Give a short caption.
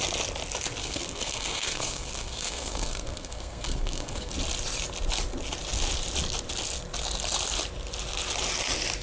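Clear plastic bag crinkling and crackling as it is handled and peeled off a Behringer UMC202HD USB audio interface, with the cardboard box and insert rustling.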